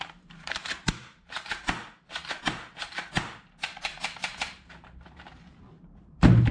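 Plastic clicks and rattles of a toy Desert Eagle-style pistol being handled, coming in quick irregular bunches for the first few seconds and then fainter. A single louder thump comes near the end, after which the sound cuts off.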